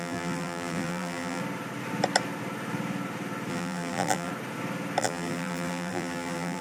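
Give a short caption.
Clicks from working a computer while copying a link and pasting it into code: four quick pairs of sharp clicks spread through, over a low steady hum.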